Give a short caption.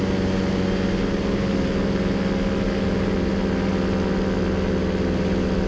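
Powered paraglider's paramotor engine and propeller running steadily in flight, a loud, even drone.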